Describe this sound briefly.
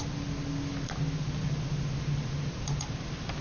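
A few scattered, isolated clicks from a computer mouse and keyboard, over a faint steady low hum.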